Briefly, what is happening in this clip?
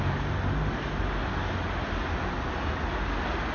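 Coupled Bombardier AGC B82500 multiple units approaching slowly over the station throat points: a steady low rumble and hiss.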